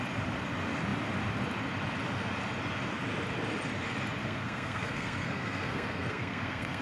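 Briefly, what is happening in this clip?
Freight train's container wagons rolling away along the track: a steady rumble of wheels on rails that fades slightly as the train recedes.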